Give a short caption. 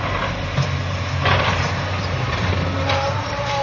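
Demolition machinery working: diesel engines running steadily under crashes and knocks of breaking rubble and debris.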